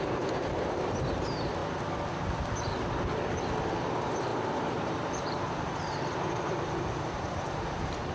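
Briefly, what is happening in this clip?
A fading drone from a firefighting aircraft.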